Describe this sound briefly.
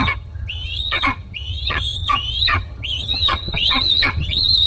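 Eastern imperial eagle calling.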